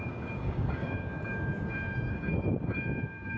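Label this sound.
crossing bell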